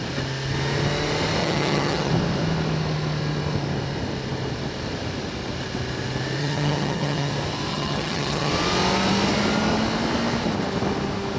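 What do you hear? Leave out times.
Motorcycle engine running at road speed, its pitch dropping and rising again several times as the rider eases off for bends and accelerates out of them, over a steady rush of wind on the microphone.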